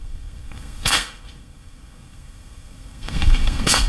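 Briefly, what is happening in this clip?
Three sharp shots from a PCP air rifle, an FX Royale 400 firing slugs.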